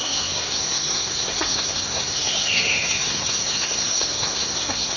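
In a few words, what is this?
insects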